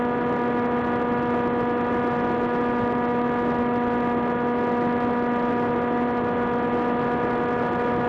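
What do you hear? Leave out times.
Model airplane's motor and propeller running at a steady pitch over a rush of air noise.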